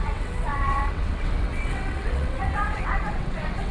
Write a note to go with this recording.
walking on the Road, Traffic Sound, Various shops sound, Into convenience store, Sony PCM D50+ Soundman OKM II